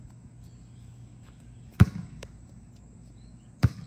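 Soccer ball being kept up in the air, thumped sharply twice about two seconds apart.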